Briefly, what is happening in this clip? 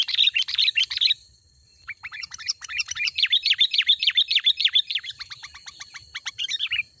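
Sooty-headed bulbul (kutilang) singing in repeated bursts of rapid chattering notes.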